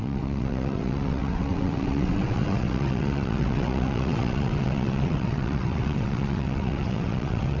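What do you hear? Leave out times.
BMW M135i's turbocharged four-cylinder engine accelerating hard, heard from inside the cabin.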